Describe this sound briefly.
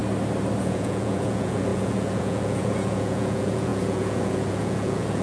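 Car engine idling steadily with an even low hum.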